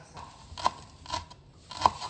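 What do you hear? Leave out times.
Kitchen knife chopping shallots and garlic on a wooden cutting board.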